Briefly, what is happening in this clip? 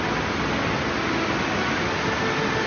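Rushing water of the Chaudière River rapids and falls.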